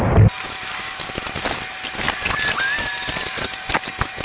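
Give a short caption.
A sharp knock.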